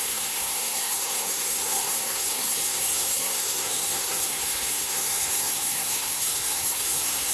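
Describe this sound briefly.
Sawmill band saw cutting lengthwise through a coconut log, the blade and its drive running with a steady, even noise and a few held tones.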